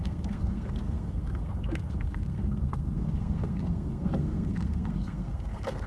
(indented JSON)
{
  "title": "Petit Port, Aix-les-Bains, France - Charters des neiges",
  "date": "2017-12-16 10:35:00",
  "description": "Près du lac du Bourget au bout d'une digue du Petit Port d'Aix-les-Bains les clapotis de l'eau dans les rochers, passages d'avions venant de l'aéroport de Chambéry. C'est l'hiver les touristes viennent skier en Savoie.",
  "latitude": "45.69",
  "longitude": "5.89",
  "altitude": "232",
  "timezone": "Europe/Paris"
}